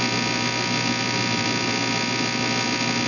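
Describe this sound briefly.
Steady electrical hum made of several constant tones over a faint hiss, unchanging throughout.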